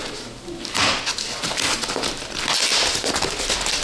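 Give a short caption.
Taped parcel being cut and torn open with a knife: packing tape and packaging crinkling and tearing in about eight irregular bursts.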